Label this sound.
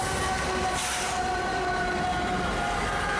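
freight train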